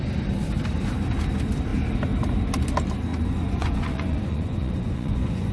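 Steady low rumble of an idling SUV heard from inside its cabin, with a few faint clicks in the middle.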